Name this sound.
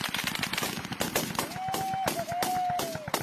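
gunfire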